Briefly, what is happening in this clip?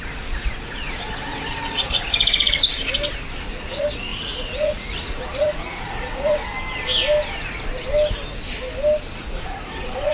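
Several wild birds calling and chirping.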